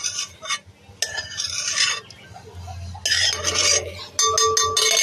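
Metal kitchen utensil scraping against cookware in several strokes while working soft boiled breadfruit, with a quick run of sharp clinks near the end.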